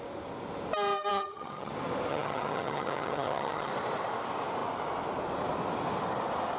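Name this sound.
train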